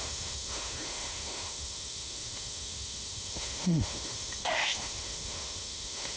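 Slow footsteps on mown grass under a steady high hiss, broken about three and a half seconds in by a short falling voice sound and then a brief, sharp breathy hiss.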